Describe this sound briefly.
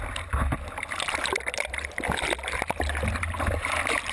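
Sea water rushing and splashing over a GoPro camera housing mounted on a surfboard as it moves through whitewater, with a steady low rumble of water buffeting the case.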